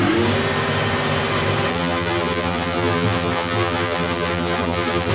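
Weiler Matador SV lathe starting up, its pitch rising to speed within the first half second, then running steadily with a mechanical hum and whine while it takes the final pass turning the workpiece's outer diameter.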